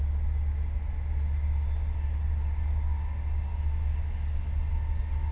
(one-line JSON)
{"title": "Neumünster, Deutschland - 6 minutes on a train", "date": "2016-12-18 10:42:00", "description": "About 6 minutes of a rather quiet train ride until arriving in Neumünster and the quietness is over. Rumbling, creaking, squeaking, announcement of next stop, doors, new loud passengers.\nZoom H6 recorder x/y capsule", "latitude": "54.08", "longitude": "9.98", "altitude": "24", "timezone": "Europe/Berlin"}